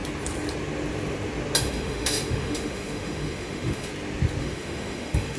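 Spoon or fork clinking against a plate a few times while eating, with scattered short clicks over a steady low hum.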